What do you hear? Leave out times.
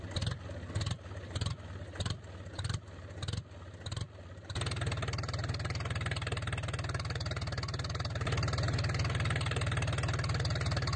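A DIY mini tractor's engine running.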